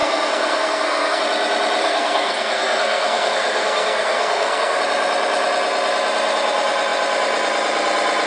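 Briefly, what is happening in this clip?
Radio-controlled scale construction machines running: a steady engine-like drone with no deep bass, its pitch shifting a little.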